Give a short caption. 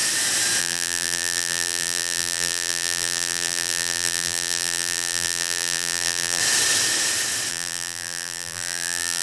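Sport motorcycle on the move, heard from a camera on the bike: steady wind rush mixed with engine whine.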